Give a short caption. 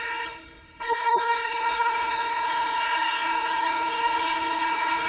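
Indian Railways diesel locomotive's air horn sounding a loud, steady multi-note chord.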